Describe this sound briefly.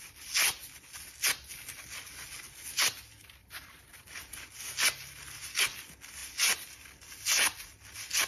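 Slices of microfiber car sponge foam being torn apart by hand.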